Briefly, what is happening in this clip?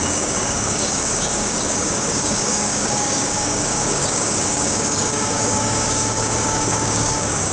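Cicadas in the moat-side trees droning steadily in a high-pitched chorus, with a faint low hum from the sightseeing boat's small motor underneath.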